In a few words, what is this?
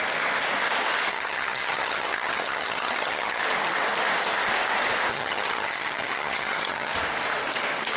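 applause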